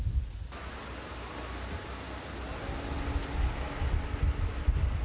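Idling vehicle engines and road noise on a wet motorway, over low wind rumble on the microphone. The sound changes suddenly under half a second in, from wind rumble alone to traffic noise, and a faint steady engine hum joins about two and a half seconds in.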